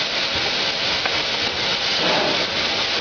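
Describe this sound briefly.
Vertical form-fill-seal packaging machine running: a steady mechanical hiss and rubbing noise.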